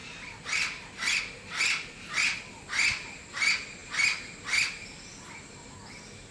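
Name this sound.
parrot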